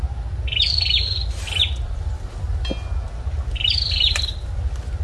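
A songbird calling in short, high chirping phrases, repeated three or four times, over a steady low rumble. There is a faint click about four seconds in.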